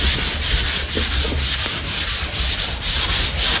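Dry hand sanding of 2K filler primer on a car body panel with 400-grit paper on a hook-and-loop sanding block: a steady scratchy rubbing in repeated back-and-forth strokes.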